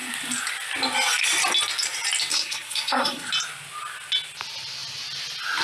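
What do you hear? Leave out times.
A wire spider skimmer clinking and scraping against a wok as fried cabbage pakoras are scooped out of hot oil, with the oil sizzling faintly underneath. The knocks are short and irregular.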